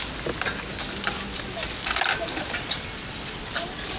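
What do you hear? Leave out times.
Small dog in a wire cage eating dry food from a steel bowl: scattered light crunching clicks.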